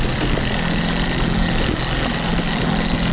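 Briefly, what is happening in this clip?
Boat motor running steadily at trolling speed, a low hum that comes and goes under wind buffeting the microphone.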